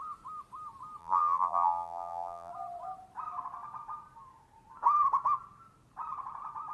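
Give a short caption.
Zebra dove (perkutut) cooing without a break: phrases of rapid, rippling coo notes.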